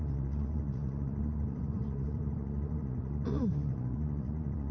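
Steady low hum of a 2022 Nissan Altima idling, heard from inside the cabin. About three seconds in, a person makes a short vocal sound that falls in pitch.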